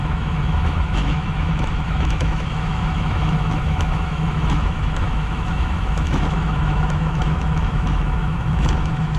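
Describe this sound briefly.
Wind buffeting the microphone of a GoPro on a moving bicycle: a steady low rumble, with a fainter steady hum of several pitches above it.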